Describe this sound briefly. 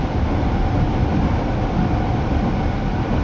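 Cabin noise inside an Osaka Metro Midosuji Line subway car running steadily between stations: an even rumble and rush of wheels on rails with a faint steady whine.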